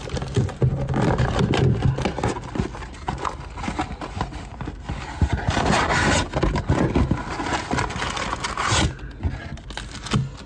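A cardboard trading-card box being handled and its foil packs pulled out: rubbing, scraping and rustling of cardboard and wrappers, with a few sharp taps and louder rustling stretches about six and nine seconds in.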